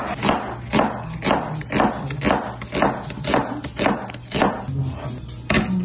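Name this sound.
knife chopping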